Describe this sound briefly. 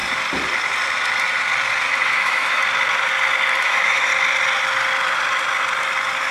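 HO scale model train running on the layout track.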